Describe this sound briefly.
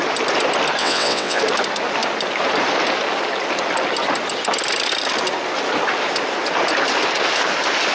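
Steady wind and sea noise on a small fishing boat, with a dense patter of fine clicks throughout and a few louder clicks now and then.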